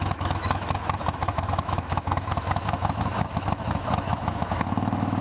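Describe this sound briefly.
Harley-Davidson Sportster's air-cooled V-twin running steadily at low speed while ridden slowly on a gravel road.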